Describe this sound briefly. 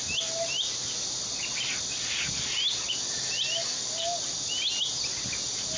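Many wild birds chirping, quick short rising chirps throughout, over a steady high-pitched insect drone.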